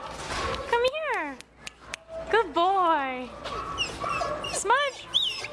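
Dogs whining and yelping in a run of high cries, each rising then falling in pitch, with sharp clicks between them.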